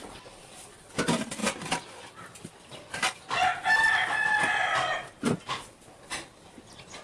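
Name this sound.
animal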